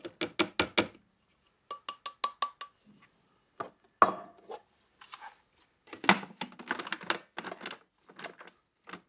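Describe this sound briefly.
Clicks and clatter of the plastic lid being fitted onto a food processor bowl.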